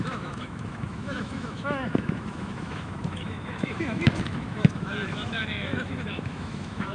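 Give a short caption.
Football match play on artificial turf.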